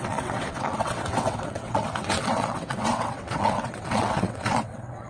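Throwing a large clay pot on a potter's wheel: a run of uneven clicks and knocks over a rubbing noise as hands and a needle tool work the wet clay, cutting off suddenly about four and a half seconds in.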